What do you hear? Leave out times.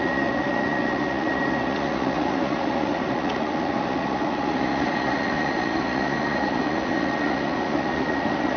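Machinery of the large Ro-Ro passenger ferry Suzuran running alongside the quay: a steady drone of engines, generators and ventilation with a few thin whining tones over it.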